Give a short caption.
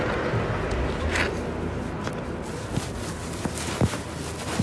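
Fingers pressing and scraping gritty potting soil in a plastic pot.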